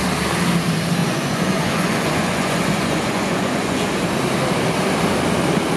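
Roadside traffic: diesel coach and truck engines running as they pull away and pass close by, a steady low engine hum under a wash of road noise.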